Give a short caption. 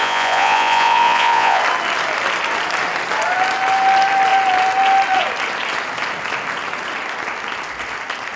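A large audience applauding.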